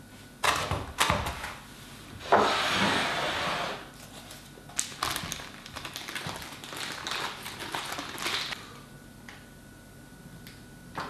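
A round cheese box is handled and opened with a couple of sharp knocks. Then the cheese's paper wrapping rustles and crinkles for several seconds as it is unfolded, and a few light taps follow near the end.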